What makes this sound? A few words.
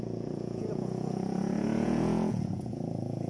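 vehicle engine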